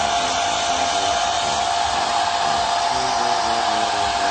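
Handheld hair dryer running steadily: a constant rush of air with a steady whine in it.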